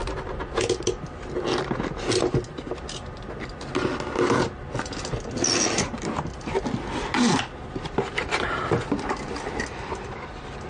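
Cardboard shipping box pulled open by hand: flaps tearing free of their packing tape and scraping and crackling, in irregular bursts every second or two.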